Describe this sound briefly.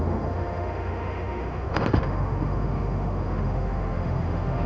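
Double-decker bus driving, heard from inside the upper deck.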